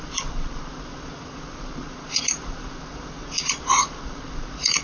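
Computer mouse clicking faintly, four clicks a second or so apart, the last three each a quick press-and-release pair.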